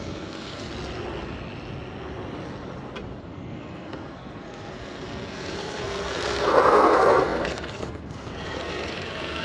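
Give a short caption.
Vintage Tamiya Hornet radio-controlled buggy running in several bursts, its electric motor and gears whining up and down in pitch with the throttle.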